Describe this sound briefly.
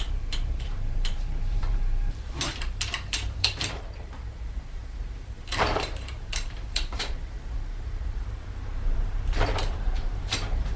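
Bicycle brake being worked at the handlebar lever during adjustment: a string of light clicks and clacks at irregular intervals, with a few louder clusters, over a steady low hum.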